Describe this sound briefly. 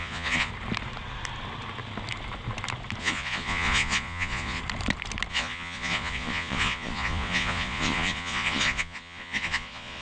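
Rain falling, with dense, irregular ticks of raindrops striking the camera close up over a low wind rumble.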